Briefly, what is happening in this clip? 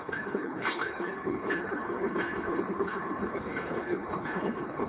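A diesel-hauled train rolling past close by, led by a GE ES44AC locomotive. Its engine runs steadily under a continuous low rumble, and the wheels click at an even rhythm over the rail joints.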